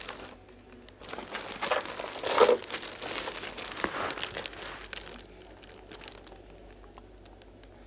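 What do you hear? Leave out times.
Clear plastic wrapping around a new quartz room heater crinkling and rustling in irregular bursts as the heater is handled and turned.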